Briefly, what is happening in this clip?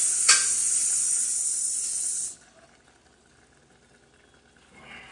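Ramen noodles and broccoli sizzling in a hot pan, with a few taps of a utensil as they are stirred.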